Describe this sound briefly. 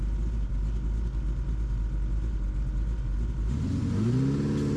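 Engine of an FJ40-based off-road buggy, heard from on board.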